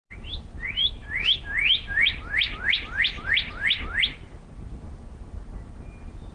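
Northern cardinal singing: a run of about eleven clear slurred whistles, each sweeping upward, coming faster and louder before breaking off about three and a half seconds in.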